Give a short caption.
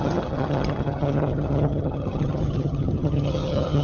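Sur-Ron Light Bee X electric dirt bike's motor whining under way on a dirt trail, over a steady rumble of tyres and wind buffeting the microphone.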